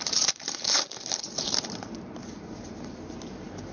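Foil trading-card pack wrapper being torn open and crinkled in loud bursts for about two seconds, then settling into quieter rustling.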